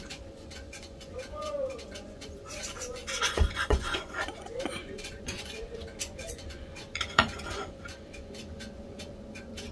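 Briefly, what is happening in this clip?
Knife and fork cutting a steak on a ceramic plate: faint scraping with a few sharp clicks of metal on the plate.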